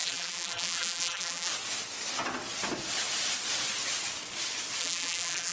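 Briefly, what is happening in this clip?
Large plastic bag rustling and crinkling while crumbly ramen dough is shaken out of it into a metal tray. The rustling is loud and continuous.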